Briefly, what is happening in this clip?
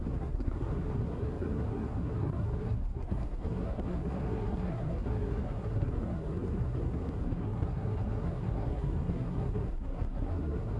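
Car engine and tyre noise heard from inside the cabin while driving along a paved road at steady speed.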